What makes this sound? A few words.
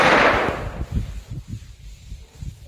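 rifle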